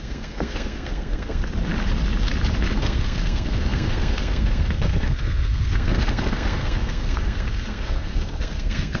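Wind rumbling on the microphone of a moving mountain bike, with tyres rolling over rough trail and scattered clicks and rattles from the bike. It gets louder about one and a half seconds in, as the bike picks up speed.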